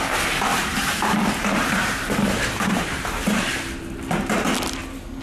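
Hand trowel spreading and packing wet epoxy river-stone mix: repeated scraping strokes, about one or two a second, that die down near the end, over a steady low hum.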